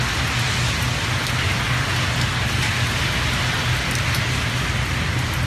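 Steady hiss of rain, with scattered faint drop ticks, over a low steady hum.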